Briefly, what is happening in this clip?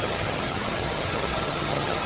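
Waterfall: a large cascade of falling water giving a steady, even rush.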